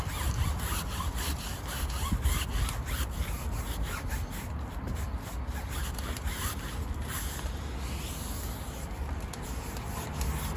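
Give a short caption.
Foam tyre-dressing applicator sponge rubbing tyre conditioner onto the sidewall of a Continental all-terrain tyre: a run of quick, uneven scuffing strokes over a low background rumble.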